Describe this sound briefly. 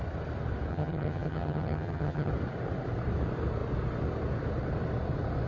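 An engine running steadily: a low, even drone under a broad rush of noise.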